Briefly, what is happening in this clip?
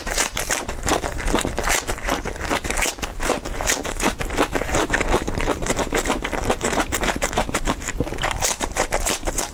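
Crunching and chewing of raw green onions (scallions): a dense, continuous run of crisp crackles and snaps from the crisp stalks being bitten and chewed.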